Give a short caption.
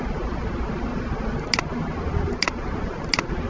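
Computer mouse clicks: six short, sharp clicks at uneven intervals over faint room hiss, as objects are picked on screen.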